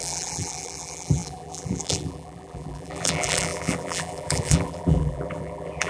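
Handling noise close to the microphone: faint rustling broken by a few sharp knocks, the two loudest about three and four and a half seconds in.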